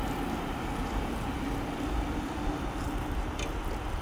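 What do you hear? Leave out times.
Water pouring in a steady stream into a pot of simmering liquid on the stove, a constant rushing and bubbling.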